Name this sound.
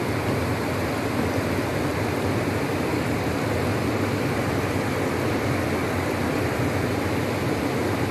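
river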